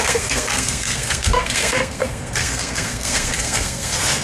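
Plastic wrappers crinkling and rustling as toys are unwrapped, with irregular crackles and light taps of small plastic pieces.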